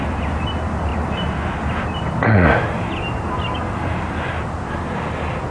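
Outdoor background with faint, short bird chirps, and one short, loud sound about two seconds in.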